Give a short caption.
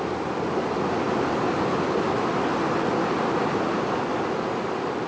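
A mountain river rushing over rocks.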